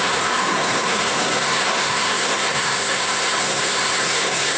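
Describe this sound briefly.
A steam locomotive working with a run of regular exhaust beats.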